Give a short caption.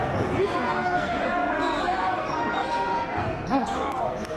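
A basketball bouncing repeatedly on a hardwood gym floor during live play, over a constant murmur of crowd voices, all echoing in a large gymnasium.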